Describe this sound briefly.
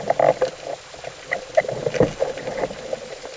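Underwater sound picked up through a camera's waterproof housing: a muffled, busy stream of clicks and knocks over a steady hum.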